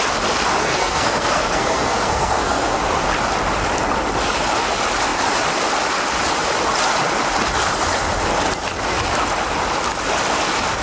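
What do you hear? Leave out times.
Small waves of the Baltic Sea lapping and washing up a sandy shore at the water's edge, a steady wash of surf with no single breaker standing out.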